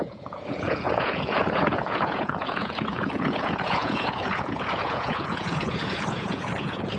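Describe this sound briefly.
KTM 1290 Super Adventure S being ridden on the road, heard from on board: wind rushing over the microphone masks the engine and tyre noise.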